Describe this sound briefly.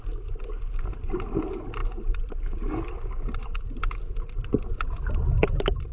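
Underwater sound picked up by a camera held below the surface: muffled water sloshing and gurgling over a steady low rumble.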